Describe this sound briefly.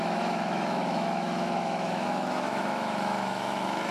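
Engine of a lifted Ford Expedition mud truck on tractor tyres running hard and steady under load as it pushes through deep mud.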